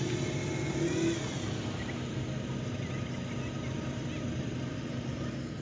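Petrol-engine inflator fan running steadily, blowing air into a hot air balloon envelope on the ground. The sound cuts off suddenly near the end.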